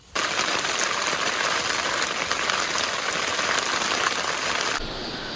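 Steady rain falling, an even hiss that starts abruptly about half a second in and turns duller about five seconds in.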